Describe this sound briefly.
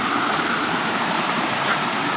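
Small woodland stream running over rocks.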